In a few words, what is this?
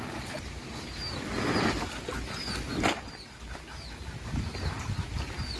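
bird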